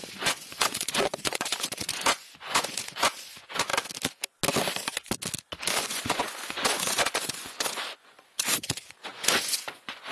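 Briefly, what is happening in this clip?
Handling noise on a phone's own microphone: a dense run of scrapes, rubs, knocks and crackles as the phone is jostled and fumbled in the hand, broken by a few short pauses.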